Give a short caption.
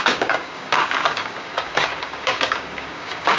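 Irregular clicks and knocks of hard plastic parts being handled: a Bosch pressure washer's plastic housing is pulled apart and its motor and pump unit lifted out and set down on the bench.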